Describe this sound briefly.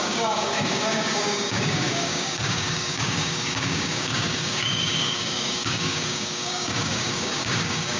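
Basketball gym during a youth game: indistinct voices of players and spectators echo in the hall, and a basketball bounces on the hardwood floor now and then.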